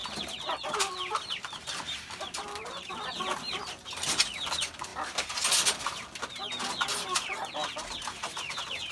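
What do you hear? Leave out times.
Many caged chickens clucking and calling continuously at feeding time, with a few louder knocks and rattles as feed is scooped into plastic feed cups.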